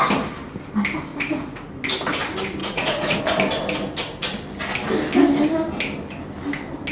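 Labrador puppy whining: a short high yelp at the very start, then faint whimpers, with scattered soft clicks.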